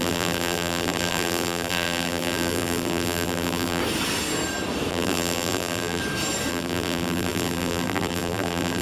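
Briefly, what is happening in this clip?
Passenger cars of a CN business train rolling past, steel wheels on the rails making a steady rumble with thin high wheel squeal that comes and goes.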